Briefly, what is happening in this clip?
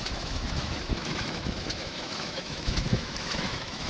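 Ice-fishing sled loaded with a covered portable shelter dragged across wet, melting ice, its runners scraping steadily, with wind buffeting the microphone in frequent low thumps.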